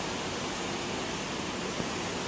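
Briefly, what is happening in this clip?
Steady, even hiss of background noise.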